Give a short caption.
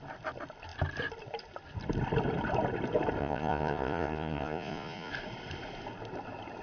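Muffled underwater sound of a scuba diver breathing through a regulator.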